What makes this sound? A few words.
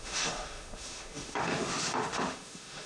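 kitchen appliance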